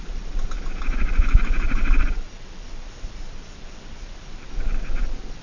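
A nail stirring powder paint in a small jar, a scratchy rustle for about two seconds, then briefly again near the end.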